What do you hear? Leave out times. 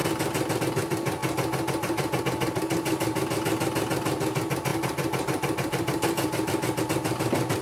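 Computerized embroidery machine stitching steadily, its needle bar running at a rapid, even ticking rhythm as the hoop moves the fabric under the needle.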